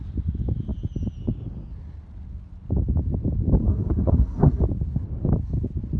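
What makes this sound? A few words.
wind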